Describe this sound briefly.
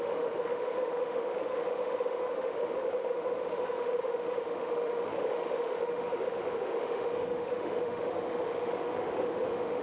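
Tokyu 5050 series electric train running through the tunnel and into an underground station platform: a steady rumble with a constant hum that does not let up.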